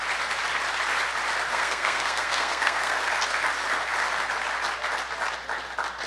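Audience applauding: dense, steady clapping that tapers off near the end.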